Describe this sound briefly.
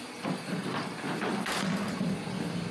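A wooden door knocking and rattling as a cat paws at it: several sharp knocks over an uneven low rumble.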